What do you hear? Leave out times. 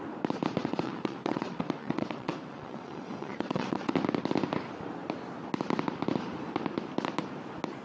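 Fireworks display.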